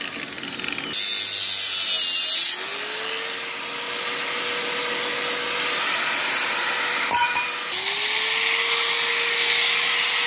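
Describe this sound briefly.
Bosch GWS 600 angle grinder cutting metal with an abrasive disc: a steady motor whine over harsh grinding noise.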